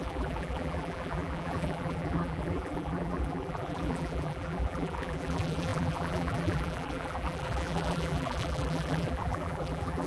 西子灣風景區, Kaohsiung County - The waves move
Sound of the waves, Beach
Zoom H2n MS+XY
22 November, ~14:00